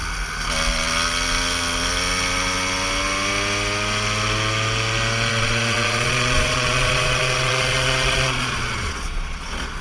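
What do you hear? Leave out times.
Go-kart engine running under throttle, its pitch climbing steadily along the straights and dropping sharply as the kart slows for corners.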